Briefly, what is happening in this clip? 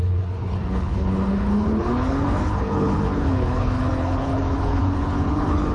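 BMW E36 M3's straight-six engine under load on track, heard from inside the cabin: a loud, steady rumble whose pitch climbs and drops several times as the car accelerates and slows through the lap.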